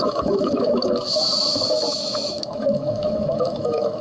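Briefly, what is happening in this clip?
Scuba diver breathing through a regulator underwater.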